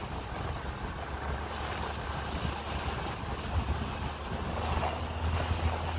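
Wind buffeting the microphone over a steady rush of water, with a steady low hum underneath from about half a second in.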